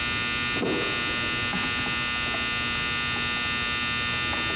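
A steady electrical buzz and hum, with a single light knock about a second in and a few faint ticks. The knock and ticks come from a screwdriver and the metal body of a Marvel Schebler carburetor as the main jet is screwed in until it bottoms out.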